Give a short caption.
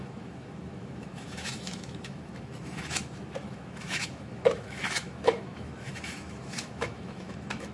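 Chopped ingredients (ginger slices, onion chunks) being dropped and pushed by hand into a blender jar, giving scattered knocks and clinks against the jar.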